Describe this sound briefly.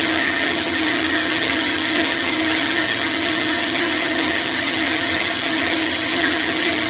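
Front-loading washing machine on a cotton 60° cycle, its drum turning with a steady motor whine and hum.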